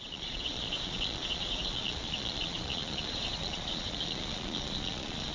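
Pine woods treefrogs calling in chorus: many rapid, clicking, Morse-code-like calls overlapping into a steady high rattle.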